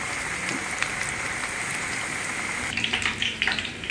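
Battered potato pakoras deep-frying in hot oil, a steady sizzle. A run of sharp crackles and clicks begins about three seconds in.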